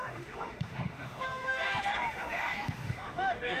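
Shouting from football players on the pitch, with a sharp kick of the ball about a second in and a duller thump near three seconds.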